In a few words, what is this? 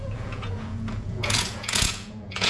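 impact driver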